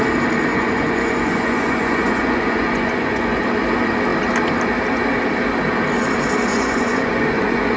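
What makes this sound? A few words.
lathe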